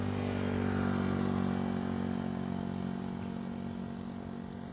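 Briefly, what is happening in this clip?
A motor vehicle passing on the road.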